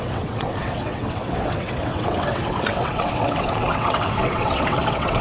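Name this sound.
garden fountain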